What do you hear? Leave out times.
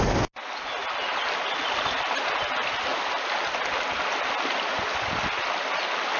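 Creek water rushing steadily over stones.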